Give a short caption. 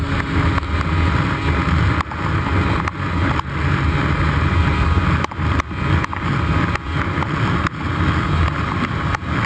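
800 cc two-stroke snowmobile engine running at speed under throttle, loud and continuous, with a few brief dips in the note where the throttle eases or the sled hits bumps.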